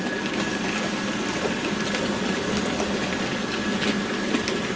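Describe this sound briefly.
00 gauge model train running along the track, its small electric motor humming with a steady whine and its wheels ticking over rail joints.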